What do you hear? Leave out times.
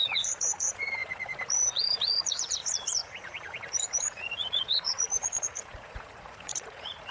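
Tledekan gunung singing.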